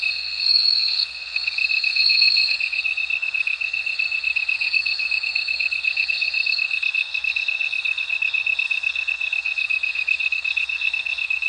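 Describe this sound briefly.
Bell crickets and other crickets chirping in a layered chorus: one steady pulsed trill underneath.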